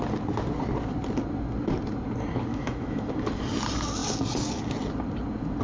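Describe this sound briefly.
Foil-wrapped trading card packs being moved and stacked on a table: scattered light taps and crinkles.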